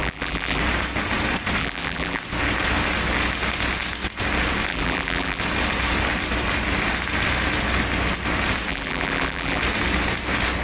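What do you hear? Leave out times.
MIG welding arc crackling steadily as a bead is laid on thick steel plate.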